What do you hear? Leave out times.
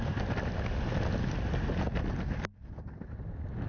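Six-wheel DIY electric skateboard rolling over pavement: a dense, steady rumble from its wheels, with wind buffeting the microphone and a faint whine at times.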